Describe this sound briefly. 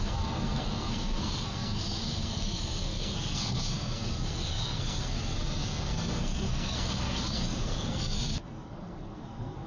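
Many birds chirping together, heard through a moving car's open windows over the low rumble of the car and tyres.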